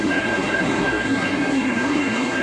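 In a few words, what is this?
crossing bell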